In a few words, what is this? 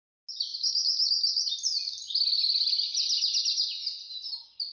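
animal chirping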